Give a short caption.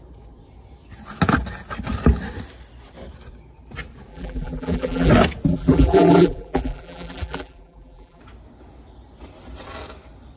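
Box cutter scraping along the packing tape on a cardboard shipping box in several short strokes. Later comes a louder stretch of cardboard rustling and knocks as the box is opened and handled.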